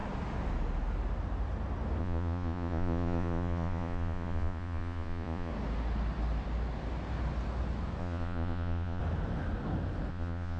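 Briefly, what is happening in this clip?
Steady dense city road traffic: a continuous rumble of car and bus engines and tyres.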